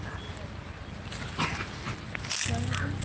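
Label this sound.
birds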